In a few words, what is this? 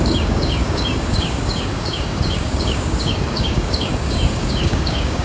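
bird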